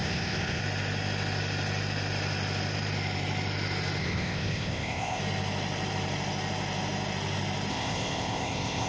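An engine or motor running steadily nearby: a constant low droning hum with no change in speed.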